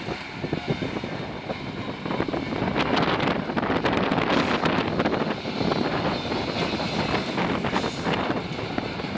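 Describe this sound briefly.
Heli ZL35E wheel loader's diesel engine working under load while its bucket shoves brush and branches, with the crash and rustle of the vegetation being pushed.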